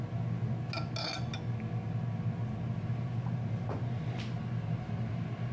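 Glass thermometer being set into a glass beaker of water: a few quick, light glass-on-glass clinks about a second in, and a couple of softer taps later. A steady low hum runs underneath.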